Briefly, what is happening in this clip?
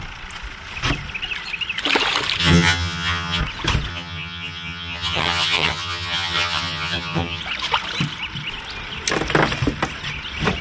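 Fishing reel being wound in bursts of fine, fast ticking while a hooked bass is fought to the boat.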